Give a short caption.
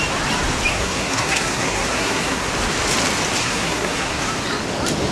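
Birds chirping in short, scattered calls over a steady outdoor background hiss.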